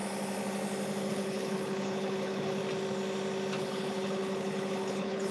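John Deere 2038R compact tractor's diesel engine running steadily at about 2000 RPM while it drives the 270B backhoe's hydraulics, a constant pitched hum with no change in speed.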